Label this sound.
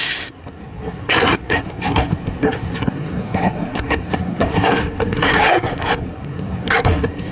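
drill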